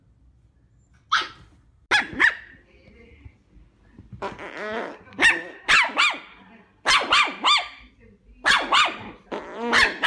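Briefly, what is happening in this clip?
Puppies barking.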